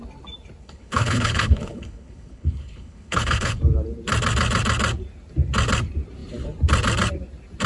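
Camera shutters firing in rapid bursts: about six short bursts of quick clicks, each under a second long.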